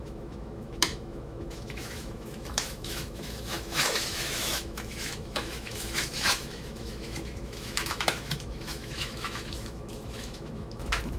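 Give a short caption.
Scissors cutting through packing tape and a cardboard shipping box being opened and handled.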